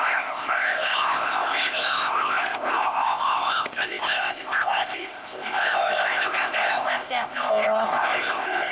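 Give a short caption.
Many voices shouting over one another: rugby players calling on the field and spectators yelling.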